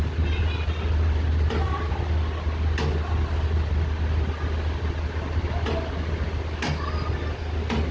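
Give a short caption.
Energized electrical control panel for a fountain pump giving off a steady low mains hum, with five sharp clicks as its push buttons are operated.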